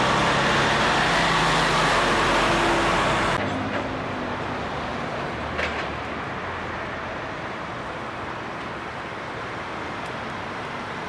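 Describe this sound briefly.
Steady highway traffic noise.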